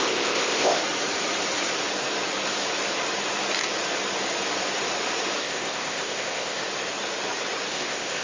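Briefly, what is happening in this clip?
Steady, even rush of flowing, splashing aquarium water, the sound of the tank's water circulation running continuously.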